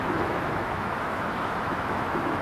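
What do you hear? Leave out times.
Steady rumble of a diesel freight train approaching in the distance, mixed with passing road traffic.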